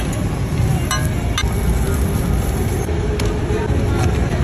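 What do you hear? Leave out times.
Steady low street-traffic rumble, with a few sharp clicks and taps of the metal spatula and paddle working a roti on a flat griddle.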